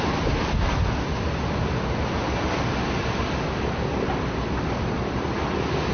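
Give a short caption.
Wind buffeting the microphone over a steady outdoor rush.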